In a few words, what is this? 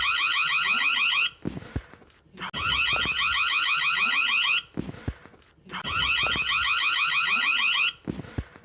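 doorbell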